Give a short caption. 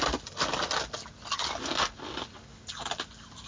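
Close-up crunching of blocks of packed crushed ice.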